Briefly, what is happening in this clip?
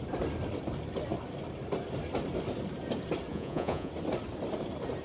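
Passenger train running, heard from aboard: the wheels clatter over the rail joints in a run of irregular clicks and knocks over a steady rumble.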